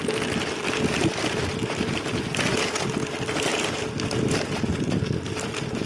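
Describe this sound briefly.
A bicycle being ridden, its tyres rolling with frequent crackles and knocks over a rough surface, with wind buffeting the microphone.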